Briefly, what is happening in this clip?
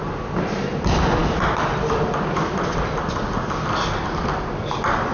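Celluloid-type table tennis ball clicking in a quiet hall: scattered single bounces and taps against the table and paddles.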